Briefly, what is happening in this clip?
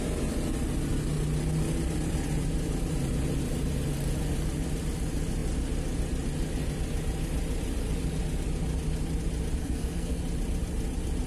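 Car engine idling while stopped at a traffic light, a steady low rumble.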